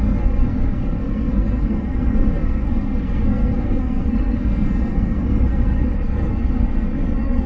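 Steady low rumble of a train running, heard from inside the passenger carriage.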